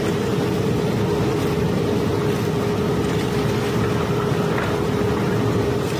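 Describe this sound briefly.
Cobblestones clattering steadily as they are carried along a conveyor chute, over a constant machine hum.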